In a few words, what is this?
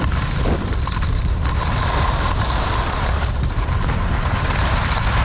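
wind noise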